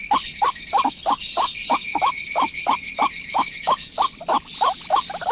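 White-breasted waterhen (ruak-ruak) calling: a steady, even run of short notes, about three a second, over a steady high buzz.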